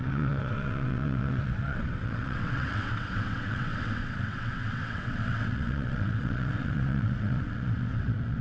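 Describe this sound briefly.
BMW E36 Compact's V8 engine running hard through a drift run, heard from a camera on the bonnet.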